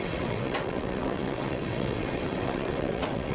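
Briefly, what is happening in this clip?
Freight train cars rolling past at close range: a loud, steady rumble of steel wheels on rail, with scattered clicks and clatter as the wheels cross rail joints.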